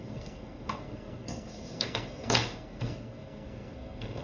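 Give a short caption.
Scattered sharp clicks and knocks of a plastic battery charger, its clamp leads and multimeter probes being handled and set down on a wooden table.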